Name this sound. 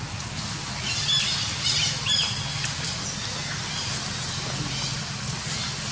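animal calls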